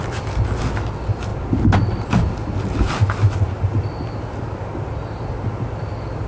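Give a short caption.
Footsteps and knocks on concrete steps as a boy climbs up and sits down.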